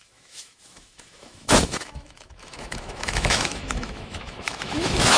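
A sudden thump about one and a half seconds in, then a dense rustling and crunching that grows louder: loose packaging foam rubbing against the microphone.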